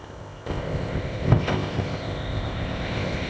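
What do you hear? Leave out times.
2019 Harley-Davidson Road King's Milwaukee-Eight V-twin breathing through Vance & Hines true dual headers and 4.5-inch Titan mufflers, accelerating hard from a standing start: the exhaust note climbs in pitch and breaks off several times at the gear changes.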